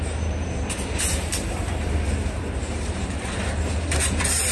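A steady, loud low mechanical hum like a running engine, with brief crackly rustles and scrapes about a second in and again near the end as burgers are cut and the wrapping paper is handled.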